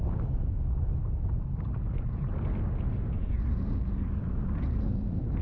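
Wind buffeting an outdoor camera's microphone: a heavy, steady, low rumble of noise.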